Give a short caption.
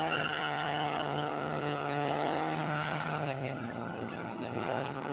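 Toyota Starlet's engine revving hard, rising and falling in pitch as the car is thrown around a cone course.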